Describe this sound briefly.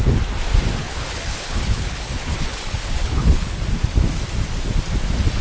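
Strong wind blowing through fan palms, their dry fronds rustling in a steady hiss, with gusts rumbling on the microphone and rising and falling in strength.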